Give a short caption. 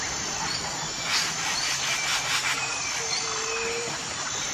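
Outdoor nature ambience: a steady high insect drone.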